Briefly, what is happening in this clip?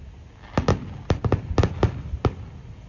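Fireworks display: aerial shells bursting in sharp bangs at uneven intervals.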